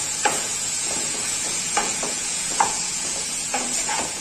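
Wooden spatula stirring sliced ivy gourd, onion and green chilli in a non-stick pan, with about five short scrapes and knocks against the pan. A steady low sizzle of the vegetables frying on a low flame runs under the strokes.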